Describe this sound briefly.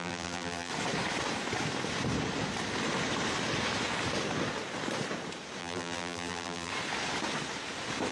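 Loud rushing of floodwater. First a torrent pours down a mountainside with an uneven, surging noise.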